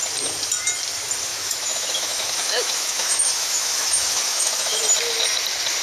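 Steady rain falling, a continuous hiss with many small drop ticks pattering on surfaces. No thunder is heard.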